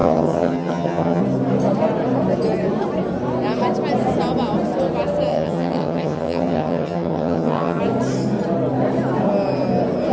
Museum Ludwig, Cologne, Opening Exhibition Gerhard Richter Abstract Paintings
Atmo at the opening of the exhibition "Abstract paintings" of the German painter Gerhard Richter at the Museum Ludwig, Colgone.